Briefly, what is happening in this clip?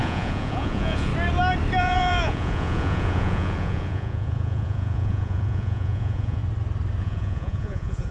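Motor scooter engine running steadily as it is ridden along a road.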